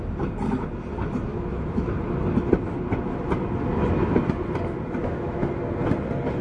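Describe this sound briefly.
Passenger train hauled by a ChS4T electric locomotive passing close by, the coaches' wheels clattering over the rail joints.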